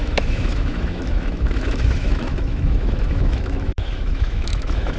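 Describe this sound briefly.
Mountain bike riding on a dirt trail, heard from a bike-mounted action camera: wind on the microphone and tyre rumble, with scattered small knocks and rattles from the bike.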